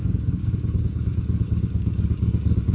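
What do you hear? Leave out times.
Harley-Davidson Sportster 883's V-twin running through a Supertrapp SuperMeg 2-into-1 exhaust.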